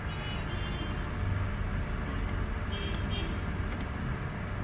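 Steady low background rumble with a few faint clicks in the second half: mouse clicks as the SQL query is run.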